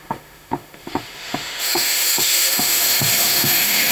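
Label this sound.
boiler filling tap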